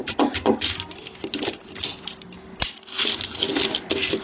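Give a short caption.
Small die-cast toy car handled on a wooden tabletop: a string of irregular sharp clicks and taps from its metal body and plastic parts against the table and fingers.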